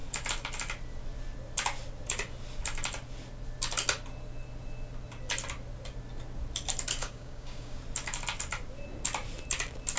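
Computer keyboard typing, keystrokes clicking in short quick runs with pauses between, over a steady low hum.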